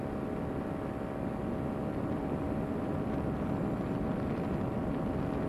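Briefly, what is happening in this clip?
Powered paraglider's engine and propeller running steadily in flight, a constant droning tone over a rush of noise.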